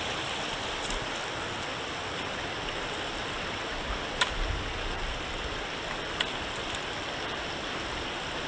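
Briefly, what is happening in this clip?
Steady rush of river water flowing over a cobble bed.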